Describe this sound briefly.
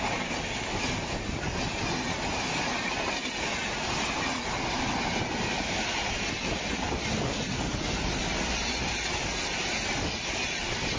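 Passenger train coaches passing close by at speed: a steady loud rush with wheels clattering over the rail joints.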